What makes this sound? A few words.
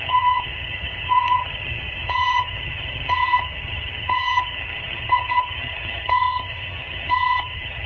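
time signal radio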